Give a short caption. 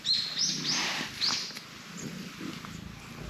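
A cat purring quietly as it is stroked on the head.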